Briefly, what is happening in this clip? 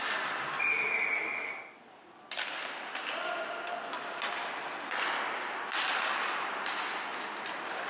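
Ice hockey rink during play: skates scraping on the ice and sharp cracks of sticks and puck.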